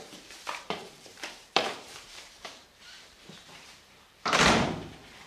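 A wooden door being handled: a series of sharp knocks and clunks from the door and its handle, then a louder, longer heavy bump near the end as the door is pushed shut.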